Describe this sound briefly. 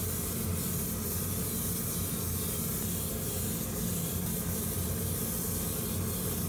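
Gravity-feed airbrush spraying semi-gloss clear coat: a steady hiss of air and paint mist, over a steady low hum.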